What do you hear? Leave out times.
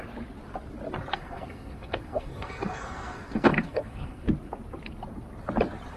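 Small waves lapping and slapping against a kayak's hull, with irregular small splashes and knocks over a low wash of water and light wind.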